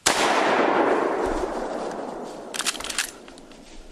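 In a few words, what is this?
rifle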